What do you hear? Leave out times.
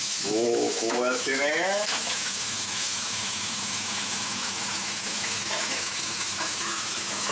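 Two meat chops frying in oil in a stainless steel pan: a steady, loud sizzle.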